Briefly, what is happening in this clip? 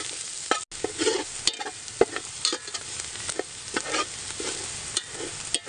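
Hot oil in an aluminium pot crackling and spattering, with scattered clicks.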